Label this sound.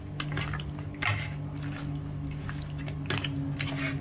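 hand mixing food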